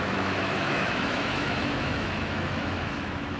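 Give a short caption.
City street traffic noise.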